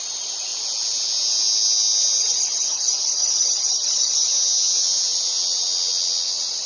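Steady, high-pitched chorus of cicadas, cutting off suddenly near the end.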